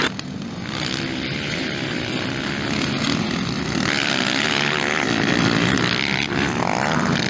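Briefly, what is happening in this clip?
Motocross dirt bike engines revving hard as the bikes race through the dirt-track corners, the pitch rising and falling with the throttle.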